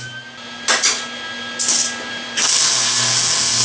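Small 110-volt wire-feed welder's arc crackling as steel brackets are tacked: a brief tack about a second in, another just under two seconds in, then a longer steady weld of about a second and a half. A faint steady hum sounds between the arcs.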